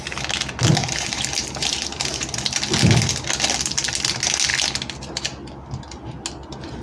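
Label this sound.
kitchen sink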